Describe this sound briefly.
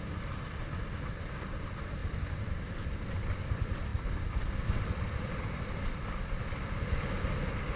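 Wind buffeting the microphone of a body-worn camera on a fast ski descent, a steady low rumble, with the hiss of skis sliding over packed, groomed snow rising and falling with the turns.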